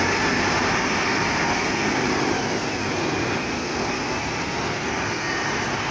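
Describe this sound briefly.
Steady road traffic noise: engines running and tyres on the road, at an even level.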